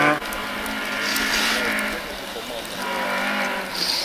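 Rally car engines. A loud, steady engine note cuts off abruptly about half a second in. After it, a fainter engine is heard further off, its pitch rising and falling with the throttle in two spells.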